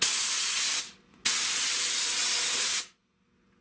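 Compressed-air glue spray gun spraying adhesive in two bursts, a short one and then a longer one of about a second and a half, each starting and stopping sharply. The air pressure is way too high and wants a regulator.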